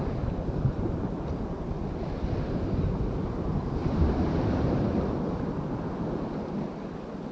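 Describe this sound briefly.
Small waves breaking and washing up a shingle beach.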